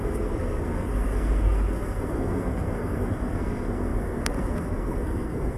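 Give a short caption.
Engine and tyre noise of a car driving along a wet country lane, heard from inside the cabin.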